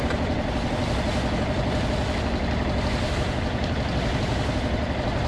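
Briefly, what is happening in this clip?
Fishing boat's engine running steadily under way, with wind and the rush of water past the hull.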